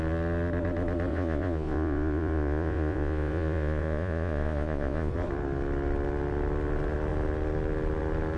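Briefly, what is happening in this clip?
Bajaj Pulsar NS200 single-cylinder engine, heard through an aftermarket Akrapovic exhaust, accelerating hard under load.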